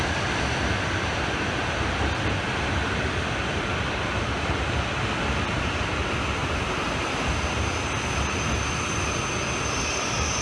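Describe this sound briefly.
A Tohoku Shinkansen train, an E5-series set coupled to a mini-shinkansen set, pulling into a station and slowing.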